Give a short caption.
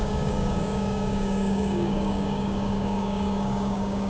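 Electric drive of a BKM 321 trolleybus heard from inside the cabin while it moves.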